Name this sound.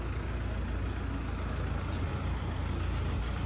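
truck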